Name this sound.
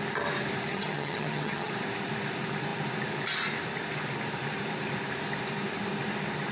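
ladle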